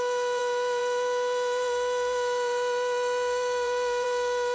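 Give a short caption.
SIII outdoor warning siren sounding one loud pitched wail.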